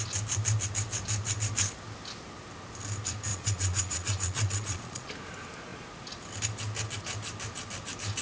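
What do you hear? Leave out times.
Small needle file rasping in quick back-and-forth strokes on a small metal part of a Stanley 71 router plane's depth adjuster, in several short runs with pauses between. The filing eases a spot where the adjuster still binds.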